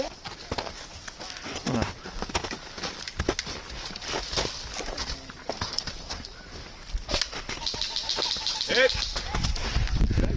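Footsteps crunching through snow and dry leaves, with scattered clicks. About two-thirds of the way in, an airsoft gun fires a quick burst: about a dozen sharp clicks at roughly eight a second.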